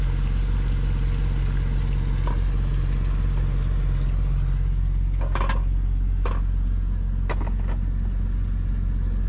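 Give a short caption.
Truck's diesel engine idling steadily, heard inside the cab, with a few sharp clinks and knocks of a pot and its glass lid being handled.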